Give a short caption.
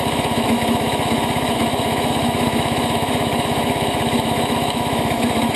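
International Cub Cadet 80 garden tractor's engine running steadily as the tractor drives over rough ground, heard loud and close from a mount on the tractor itself.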